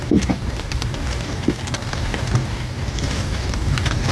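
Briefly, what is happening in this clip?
Rain and sleet pattering on a small boat's cabin roof.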